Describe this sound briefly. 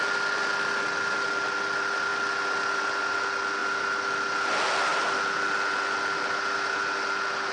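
Microlight trike's engine and pusher propeller running at low power.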